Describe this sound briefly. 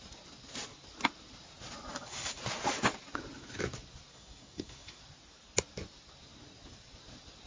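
Irregular footsteps with scuffs, knocks and crunches of debris as someone walks through a cluttered room, louder in two short clusters.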